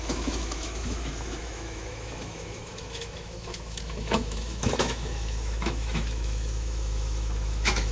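Tata Hitachi EX200LC excavator's diesel engine running steadily, with a few sharp clunks of rock as the bucket works the stone pile, about halfway through and again near the end.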